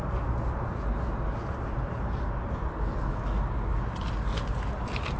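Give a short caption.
Low, irregular rumble of wind buffeting the microphone over faint outdoor background noise.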